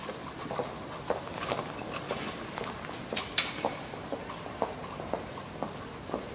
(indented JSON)
{
  "title": "church bells, Salzburg, Austria - church bells",
  "date": "2012-11-13 12:19:00",
  "description": "firstly church bells from surrounding churches ring followed by the church bell of the dome",
  "latitude": "47.80",
  "longitude": "13.04",
  "altitude": "432",
  "timezone": "Europe/Vienna"
}